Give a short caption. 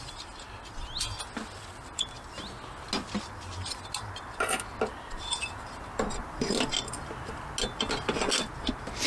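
Irregular metallic clinks and knocks of camping gear being handled.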